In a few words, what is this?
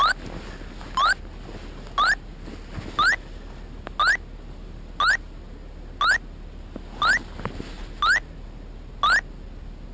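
avalanche transceiver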